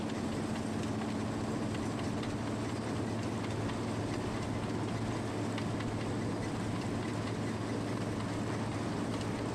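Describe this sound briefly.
Vintage Massey-Harris self-propelled combine harvester working under load as it cuts and threshes cereal: a steady engine hum with a constant dense clatter and rattle from the cutter bar and threshing gear.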